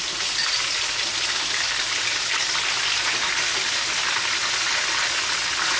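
Crushed onion paste sizzling in hot oil, along with ginger and garlic, in a nonstick wok: a steady hiss that grows louder about half a second in as the onion hits the oil.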